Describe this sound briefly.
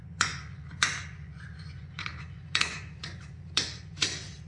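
Large tailor's shears snipping through net lace fabric: about half a dozen sharp snips at irregular intervals as the blades close.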